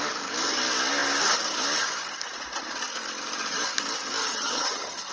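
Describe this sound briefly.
Enduro dirt bike engine, recorded from the rider's helmet camera, revving up and down over and over as the rider works the throttle along a twisty woodland trail, with occasional knocks from the rough ground.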